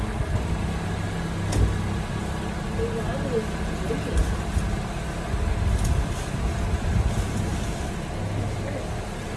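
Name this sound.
car engine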